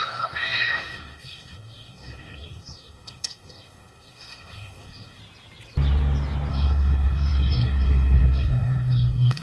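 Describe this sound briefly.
Aerosol spray paint can hissing.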